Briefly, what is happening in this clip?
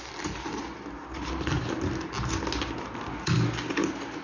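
Thin cardboard box being handled and opened by hand: rustling and scraping of the card.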